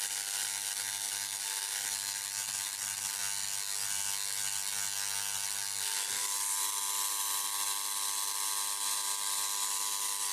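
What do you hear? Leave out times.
Powered hammer handpiece running steadily, rapidly tapping to spread the head of a small silver rivet against a steel stake.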